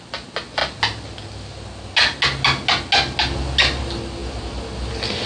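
House cat purring faintly, a low steady hum held close to the microphone, with a scatter of sharp clicks, the loudest in a quick run about two to three and a half seconds in.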